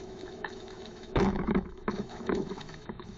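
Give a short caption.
Underwater sound of the sea through an action camera's housing: a steady crackling hiss.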